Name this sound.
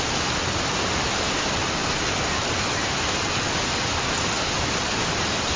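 river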